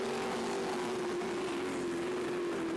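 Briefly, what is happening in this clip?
Off-road race vehicles passing on a dirt track, their engines running hard.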